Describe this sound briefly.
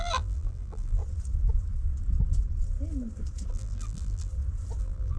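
Chickens clucking.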